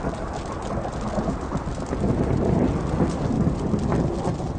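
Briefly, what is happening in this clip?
Thunder.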